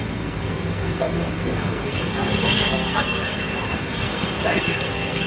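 Café room ambience: a steady low rumble with faint background voices. A high, thin steady tone comes in about two seconds in and sounds on and off.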